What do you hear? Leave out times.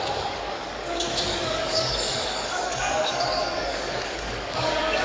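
Basketball dribbled and bouncing on a wooden court in a large sports hall, with sharp knocks at irregular intervals. Voices from players, coaches and spectators call out throughout, echoing in the hall.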